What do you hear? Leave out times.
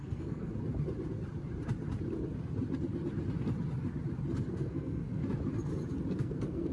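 Bamboo train running along the rails: a steady low rumble from its small engine and wheels, with a few sharp clicks.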